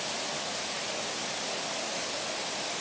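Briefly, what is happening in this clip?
Steady rushing of a waterfall inside a cave: falling water makes a constant, unbroken hiss throughout.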